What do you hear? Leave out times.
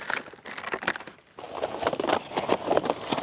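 Wrapped chocolate bars being handled: plastic wrappers crinkling and rustling, with sharp clicks and knocks as bars slide out of a cardboard box onto the heap.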